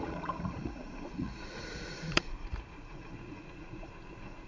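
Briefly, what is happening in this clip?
Scuba diver breathing through a regulator underwater.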